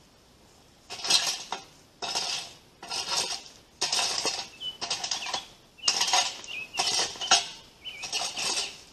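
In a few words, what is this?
rake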